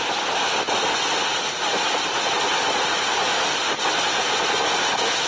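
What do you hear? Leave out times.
Carbon arc gouging torch at 300 amps cutting into steel plate.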